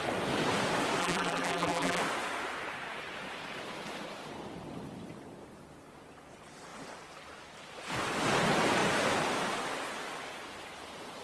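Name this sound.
ocean surf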